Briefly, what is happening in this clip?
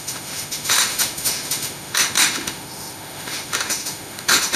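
Coloured pencils clicking and knocking together as they are handled: about six light, irregular taps.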